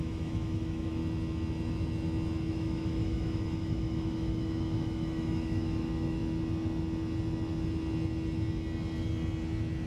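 Boeing 737-800 cabin noise during the climb after take-off: the CFM56 turbofan engines' steady drone and rumble with the airflow roar, heard from a seat over the wing. A steady hum in it fades out shortly before the end.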